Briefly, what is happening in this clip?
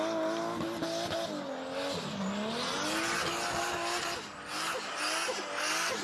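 Nissan Silvia doing a burnout: its engine revved hard and held high, the revs dropping and climbing back several times, with the rear tyres spinning and squealing. The loudest moment.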